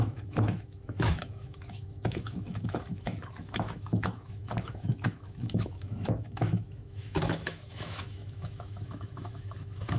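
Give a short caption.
Wooden spoon beating a wet flour batter for sabaayad flatbread in a plastic bowl.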